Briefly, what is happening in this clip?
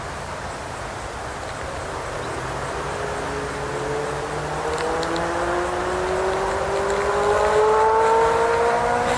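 A motor vehicle engine accelerating.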